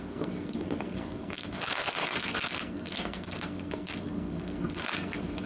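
Plastic candy wrapper crinkling in someone's hands: a longer rustle about one and a half seconds in, then scattered crackles and a short rustle near the end.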